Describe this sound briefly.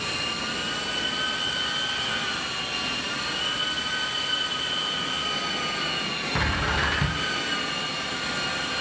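Rotovac rotary carpet extraction tool on a truck-mounted hot water extraction system, running as it is pushed across wet carpet: a steady loud whine of vacuum suction whose pitch wavers slowly up and down.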